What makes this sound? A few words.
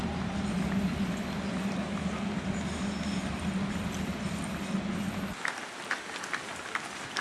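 train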